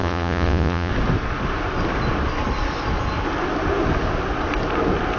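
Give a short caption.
Wind rushing over the action-camera microphone, with tyre and drivetrain noise from a hardtail e-mountain bike riding a forest trail. Small clicks and rattles come through now and then.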